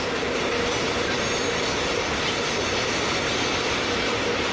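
Train running on the track: a steady rolling noise of wheels on rail, with a faint humming tone.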